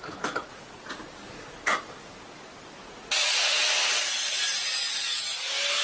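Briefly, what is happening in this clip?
Hand tools working a steel square tube: scattered metallic clicks and taps.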